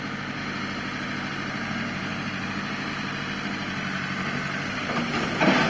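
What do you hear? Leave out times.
Backhoe engine running steadily as the arm works, with a handful of loud knocks over it.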